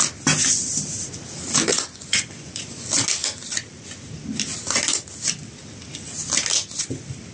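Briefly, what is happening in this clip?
Tarot cards being dealt one after another onto a cloth-covered table.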